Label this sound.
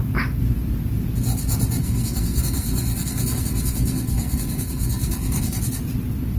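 pencil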